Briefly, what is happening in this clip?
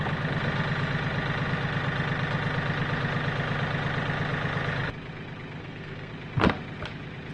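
Compact tractor's diesel engine running steadily with a front-end loader in use.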